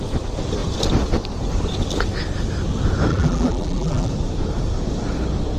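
Wind rushing over the microphone of a moving motorbike: a loud, steady low rumble, with the bike's engine and road noise beneath it.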